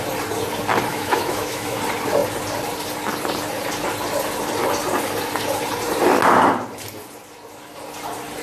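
A few small rubbery clicks as a liquid-filled balloon is handled, then about two-thirds of the way in a loud, brief gush and splash as the balloon empties its liquid into a glass dish, followed by soft sloshing of liquid.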